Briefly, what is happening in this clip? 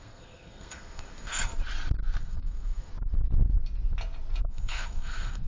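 Steel server-rack parts being taken apart by hand: a string of irregular metal clanks and knocks from the brackets and rails, some with a short ring.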